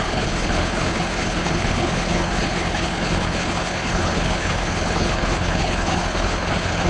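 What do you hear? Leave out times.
Truck-mounted drilling rig's engine running steadily while the rig turns steel well casing down into the ground.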